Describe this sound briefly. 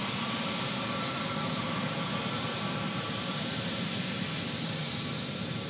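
Airbus A320neo's twin turbofan engines running at low thrust as the airliner rolls along the runway.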